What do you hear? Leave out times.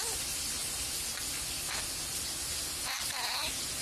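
Budgerigar chattering in its talk-like babble.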